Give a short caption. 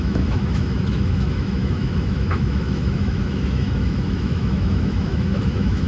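Steady low rumble inside the cabin of a Boeing 737-700 as it is pushed back from the gate, with a few faint ticks.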